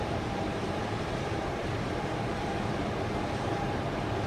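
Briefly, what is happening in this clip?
Container ship OOCL Busan under way at close range: a steady low rumble from its engines, with a constant hum over it.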